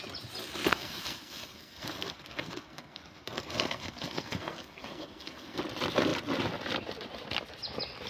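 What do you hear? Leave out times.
Woven plastic sacks rustling and crinkling as they are handled, with wet soil shifting and scraping inside, in irregular short rustles and scrapes.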